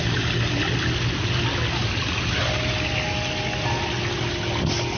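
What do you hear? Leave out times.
Small garden waterfall spilling from a spillway basin and trickling over rocks and a pebble streambed: a steady flow of water.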